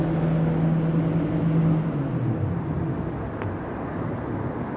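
An engine hums steadily, then drops in pitch about two seconds in and fades, over a steady noisy background.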